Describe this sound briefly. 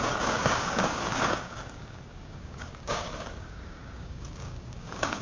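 Black plastic trash bag crinkling and dry leaves and pine straw rustling as the bag is handled and pulled open.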